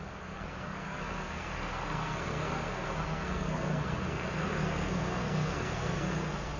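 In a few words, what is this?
vehicle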